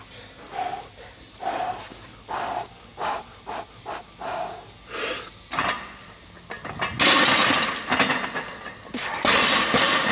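Barbell warm-up in a gym: a run of short, sharp sounds less than a second apart, then two loud stretches of clattering from the bar and weight plates in the last few seconds.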